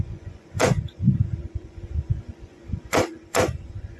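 Key switch of a Morse signalling lamp clicking as the light is keyed on and off: three sharp clicks, one a little under a second in and two close together near the end, over a faint steady hum.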